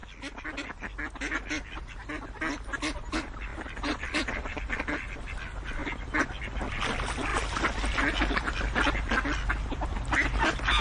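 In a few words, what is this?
duck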